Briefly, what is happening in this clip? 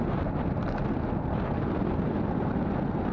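Wind buffeting the microphone of a camera on a moving bicycle.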